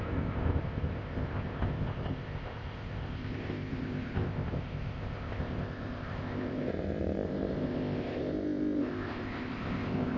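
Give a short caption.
KTM 690 Enduro's single-cylinder engine running under way, heard from on board the bike.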